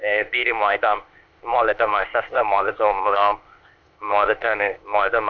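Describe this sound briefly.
Only speech: a man talking in Azerbaijani in a recorded voice message with narrow, phone-like sound, broken by two short pauses.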